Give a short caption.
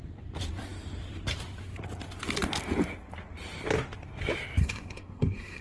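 Scattered handling sounds: light knocks, clicks and rustles over a low hum.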